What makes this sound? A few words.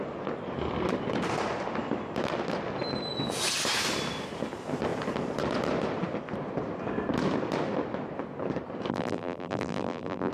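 fireworks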